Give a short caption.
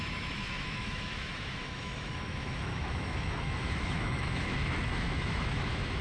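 Deep, steady engine rumble of a spaceship flying past.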